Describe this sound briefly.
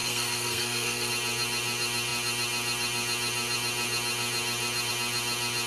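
Steady electrical mains hum with a buzzy edge, unchanging throughout.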